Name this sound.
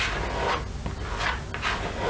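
filler spreader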